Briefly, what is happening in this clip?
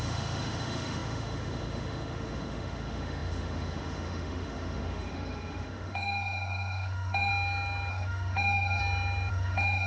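Diesel locomotive of a commuter train running away.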